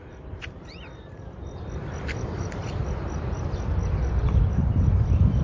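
Wind buffeting the phone's microphone: a low rumble that builds steadily and drops away just before the end. Under it runs a steady faint high buzz, with a short faint chirp about half a second in.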